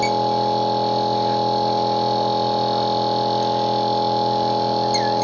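Steady electrical hum with several constant tones from an LCD separator machine running, as it heats a phone display to soften the glue, with a few faint ticks.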